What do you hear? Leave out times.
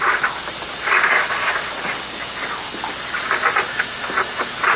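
Scattered light clinks and clatters of hand tools as someone works on an air-conditioning unit, in a quiet room.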